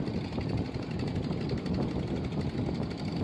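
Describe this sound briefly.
Fishing boat engines running loudly and steadily as wooden boats pass, easing off briefly a few times.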